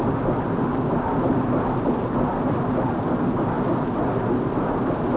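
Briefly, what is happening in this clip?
A dense, steady rushing noise, like rain or a storm, with no clear pitch or rhythm.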